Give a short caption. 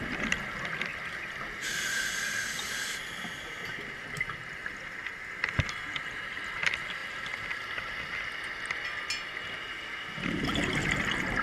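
Scuba diver's regulator breathing underwater.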